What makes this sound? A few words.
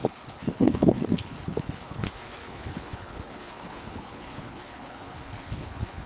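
outdoor ambience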